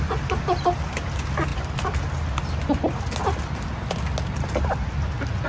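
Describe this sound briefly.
Asil chickens clucking: many short, scattered clucks from several birds over a steady low background rumble.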